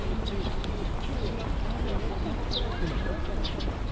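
Small birds giving short, high chirps several times, one of them a quick falling note near the end, over a murmur of distant voices and a steady low rumble of outdoor background noise.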